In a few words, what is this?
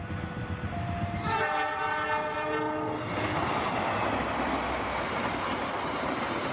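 train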